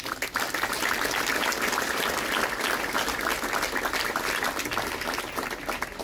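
A crowd clapping, swelling within the first second, holding steady, then thinning out over the last second or so.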